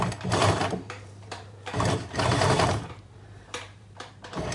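Sewing machine stitching in short runs with two pauses between them, sewing a long basting stitch along a dress strap's seam.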